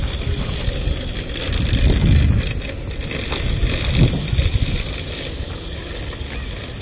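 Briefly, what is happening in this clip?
Razor MX500 electric dirt bike riding on a dirt track.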